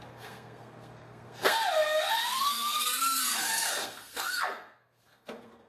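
A high-speed grinder with a cut-off disc cutting through car-body sheet steel, starting about one and a half seconds in. Its whine sags in pitch as the disc bites into the metal and rises again as it eases off. Two short blips of the tool follow.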